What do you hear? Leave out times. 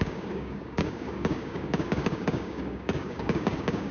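Fireworks display.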